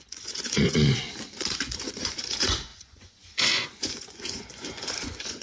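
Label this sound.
shrink wrap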